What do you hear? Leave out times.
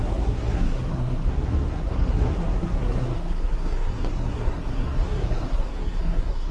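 Inside a 2015 Gillig Advantage transit bus under way: a steady engine and road rumble whose pitch shifts a little as it drives.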